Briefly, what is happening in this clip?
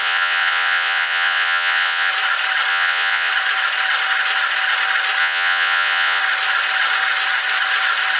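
Diesel engine sound from an ESU LokSound 5 Micro decoder, played through the tiny speaker of an N-scale locomotive as it creeps along at speed step one. The sound is a steady, tinny, rattling engine run at low throttle.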